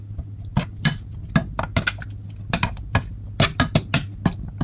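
Metal tongs clicking against a nonstick frying pan as stir-fried food is tossed and mixed: irregular sharp clicks, at times several a second.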